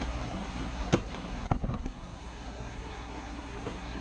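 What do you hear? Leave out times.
Outdoor air-conditioning condensing unit of an R-410A system running: a steady compressor hum with the condenser fan.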